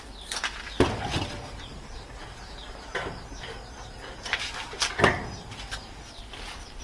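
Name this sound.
knock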